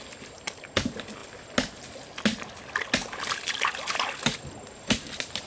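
Wet mud and stream water being scooped and slapped by hand: irregular wet splats, with a denser stretch of splashing and sloshing in the middle.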